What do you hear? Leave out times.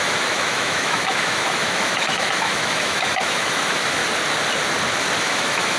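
Two young water buffalo butting heads, their horns knocking together in a few short clusters of sharp clacks. A steady rushing noise runs underneath throughout.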